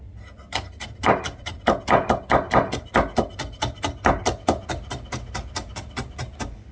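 Kitchen knife julienning a sheet of cucumber peel into thin strips on a wooden cutting board: a quick, even run of sharp taps of the blade on the board, about four a second, starting about half a second in and fading out near the end.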